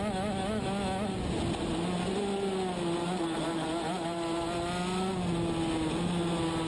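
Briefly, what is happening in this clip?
Shifter kart's two-stroke engine running hard on track, close to the microphone, its note climbing and dropping several times as the kart accelerates and slows.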